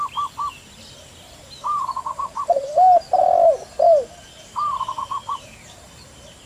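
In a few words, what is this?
dove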